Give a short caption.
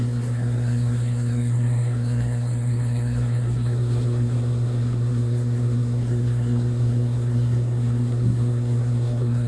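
Steady low mechanical hum of a running motor, unchanging.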